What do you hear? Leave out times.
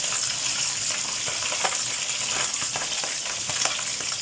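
Flying fish deep-frying in a pan of hot oil: a steady, dense sizzle with occasional scrapes and taps of a slotted spoon turning the fish.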